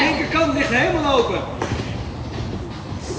Soundscapes > Urban
Dutch girls hockey training with male coach evening HZA
Dutch hockey girls being trained by a male coach. Recorded in the evening with an iPhone 16 in stereo.